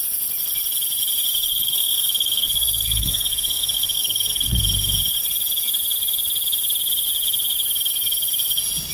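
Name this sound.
insects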